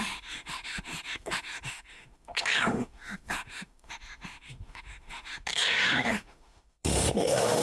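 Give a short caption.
Pug dog vocalising.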